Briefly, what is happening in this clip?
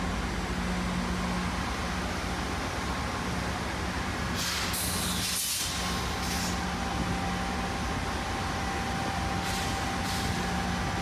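Metrolink diesel locomotives running with a steady low drone as an inbound train led by an F125 pulls into the station.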